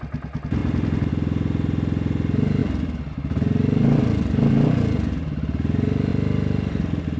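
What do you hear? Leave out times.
Electric starter cranking a 1994 Honda XR650L's air-cooled single-cylinder engine: two short tries.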